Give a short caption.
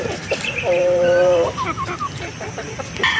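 Chickens clucking and calling, with a rooster crowing.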